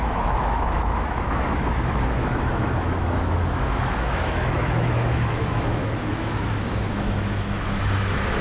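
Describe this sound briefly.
Street traffic and road noise heard from a moving bicycle, steady throughout, under a low rumble of wind on the microphone.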